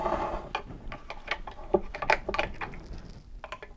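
Scattered clicks, taps and light knocks of hands handling an electric coffee percolator and plugging in its cord on a wooden board.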